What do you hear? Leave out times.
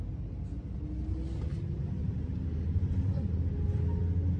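Bus engine running, heard from inside the passenger cabin as a low steady drone.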